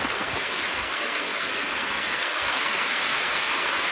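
Small mountain stream running over rocks, a steady rush of water.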